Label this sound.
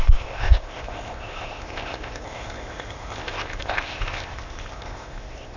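water splash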